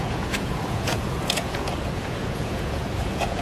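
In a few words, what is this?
bracket handling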